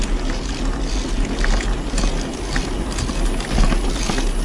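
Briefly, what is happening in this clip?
Bicycle being ridden over a rough track: steady rolling noise with wind rumbling on the microphone and frequent small clicks and rattles.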